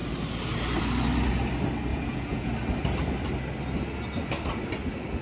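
A city bus drives past close by, then a tram rolls across the junction. Its wheels clack over the rail joints, giving a few sharp clicks.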